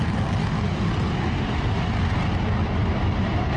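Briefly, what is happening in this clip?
Loud, steady jet noise of an F-16 fighter's single afterburning engine on take-off at full afterburner.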